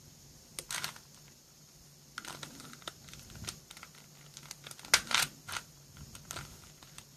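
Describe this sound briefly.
A plastic 4-layer Super Square shape-mod twisty puzzle being turned by hand: irregular clicks and clacks as its layers are twisted and snap into place, with short rattling turns.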